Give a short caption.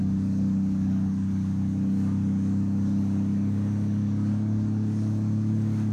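Jet ski engine running steadily at speed.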